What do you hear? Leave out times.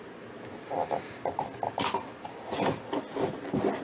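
Cardboard rubbing and scraping as fingers work open the lid of a long cardboard bat box, in irregular short bursts.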